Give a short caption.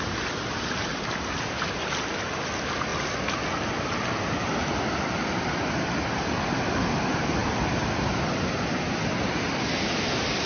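Ocean surf washing in, rising and falling in slow swells, with wind buffeting the microphone.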